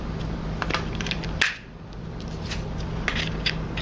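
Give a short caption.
Short plastic clicks and taps from handling a BlackBerry 8520 and fitting its battery cover back on, a handful of them.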